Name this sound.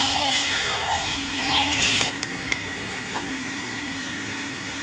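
animal calls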